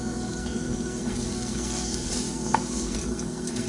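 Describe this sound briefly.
Diced onions and bell peppers sizzling in a nonstick frying pan while being stirred with a silicone spatula, with a few light taps of the spatula against the pan.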